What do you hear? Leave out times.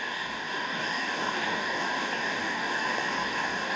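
Rushing water of a mountain stream's rapids, a steady, even noise.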